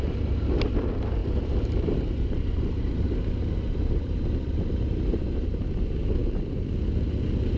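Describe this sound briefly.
Wind buffeting the microphone over a Yamaha MT-01 motorcycle's V-twin engine running at a steady road speed.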